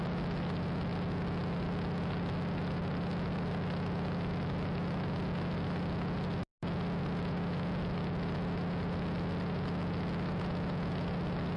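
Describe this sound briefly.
de Havilland Beaver's Pratt & Whitney R-985 nine-cylinder radial engine and propeller droning steadily in cruise flight, heard inside the cabin.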